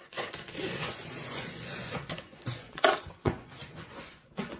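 Packing tape being peeled off a cardboard box, a long rasping rip lasting about two seconds, followed by a few sharp knocks and scrapes as the cardboard flaps are pulled open.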